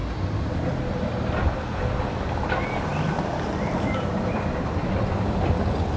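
Articulated tram rolling slowly over the curved tracks of a depot yard, a steady low rumble with a few brief high squeaks about halfway through.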